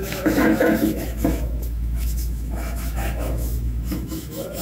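Graphite pencil scratching on sketchbook paper as outlines are drawn, with a louder stretch about a second in.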